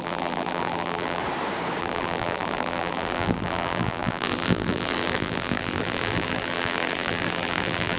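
Creek water rushing and foaming over rocks close by, a steady, even roar. A couple of short knocks sound about three and a half and four and a half seconds in.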